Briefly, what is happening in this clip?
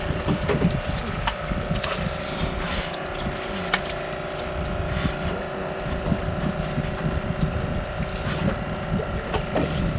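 Wind buffeting an action camera's microphone over the steady drone of a boat engine.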